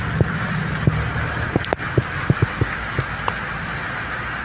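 Steady hiss of rain falling on a wet street, with big drops plopping close by at irregular moments and one sharper click about two seconds in. A low rumble of traffic lies underneath.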